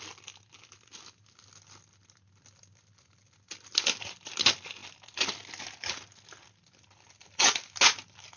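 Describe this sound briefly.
Thin clear plastic bag around a store-bought pizza crinkling and rustling in irregular bursts as it is handled.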